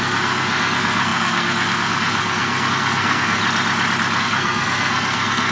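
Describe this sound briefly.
Diesel truck engine idling steadily at an even speed, with no revving.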